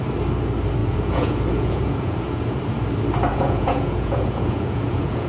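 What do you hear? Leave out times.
Steady low hum of running equipment.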